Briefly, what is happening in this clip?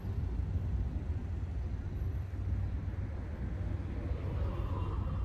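Road traffic on a busy city street: cars and trucks idling and moving, a steady low engine rumble.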